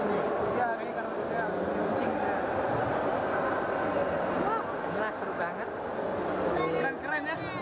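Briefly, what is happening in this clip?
Several people talking at once: overlapping conversation and crowd chatter in a large, busy hall.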